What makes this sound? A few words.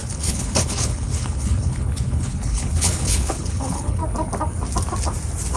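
chicken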